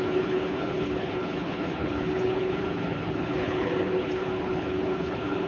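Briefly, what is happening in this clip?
Steady machinery drone of a running PE pipe extrusion line for large 630 mm pipe.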